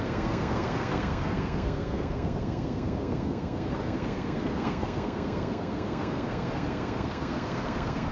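Ocean surf breaking and foamy shore-break water rushing in right at the microphone, a steady loud rush, with wind buffeting the microphone.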